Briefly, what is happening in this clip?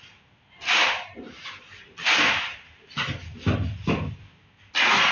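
Wet cement mortar being scooped with a trowel and flung by hand onto a brick wall: a series of short, sharp splats and scrapes.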